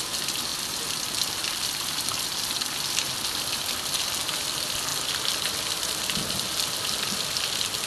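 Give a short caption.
Heavy rain pouring onto a wet street and pavement, a steady hiss.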